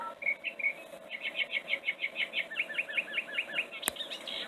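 A small songbird singing: a few scattered chirps, then a fast run of short chirp notes, about six a second, from about a second in. A single sharp click near the end.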